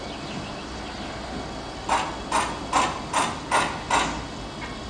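Six quick footsteps on hard platform paving, about two and a half a second, over a faint steady background hum.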